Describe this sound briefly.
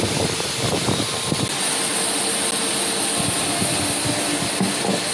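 Hammer blows on wood. After a stretch of scattered knocks and handling.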